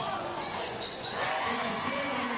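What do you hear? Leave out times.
A basketball bouncing on a hardwood gym floor during game play: a run of sharp strikes, with players' and spectators' voices and shouts throughout.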